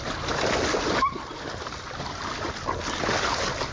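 Splashing and sloshing in shallow muddy creek water as hog dogs and men struggle with a caught hog, coming in uneven surges, with a short sharp cry a little after a second in.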